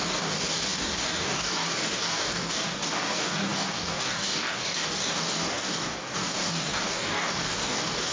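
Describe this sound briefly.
Hailstorm: heavy rain and hail pelting down in a loud, dense hiss full of sharp ticks, with a low steady hum underneath.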